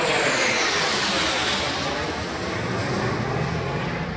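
USAF Thunderbirds F-16 fighter jets flying overhead in formation: loud jet engine noise with a high whine that falls in pitch over the first couple of seconds as they pass, and a deep rumble that builds toward the end.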